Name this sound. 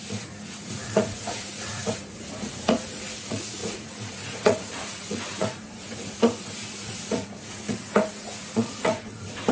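stirring spatula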